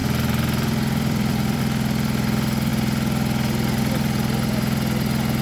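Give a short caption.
Engine of a small movable backhoe running steadily while the boom and bucket work.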